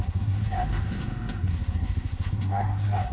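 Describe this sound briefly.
Motorcycle-tricycle engine running as it drives, a steady low rhythmic pulsing heard from inside the cab.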